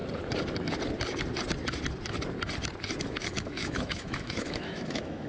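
Footsteps on bare rock, with a quick, uneven clatter of clicks and scrapes as they land. Wind rumbles on the microphone underneath.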